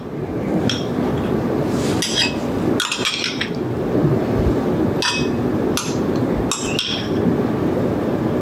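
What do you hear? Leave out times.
A metal spoon clinking against a cut-glass bowl and stemmed wine glasses as mandarin orange segments are spooned in. There are about a dozen light, ringing clinks at irregular intervals.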